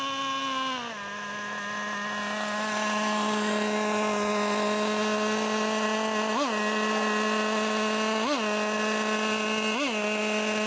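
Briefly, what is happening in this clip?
Small glow-fuel (nitro) engine of a radio-controlled truck running at a high, steady note, rising and falling as the throttle is worked.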